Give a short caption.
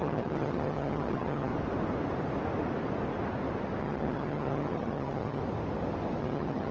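Steady wash of ocean surf on a beach, mixed with wind.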